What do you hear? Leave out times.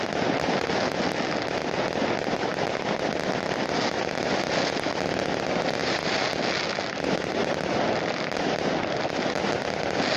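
Aerial fireworks going off in a dense, unbroken barrage of pops and crackling.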